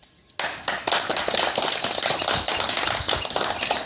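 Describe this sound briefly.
A small group of people clapping by hand.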